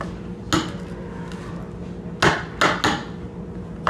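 A child's fork knocking against a ceramic bowl of salad: five sharp clacks, three of them in quick succession past the middle.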